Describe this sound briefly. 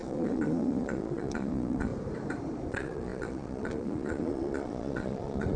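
Class 37 diesel-electric locomotive's English Electric V12 diesel idling.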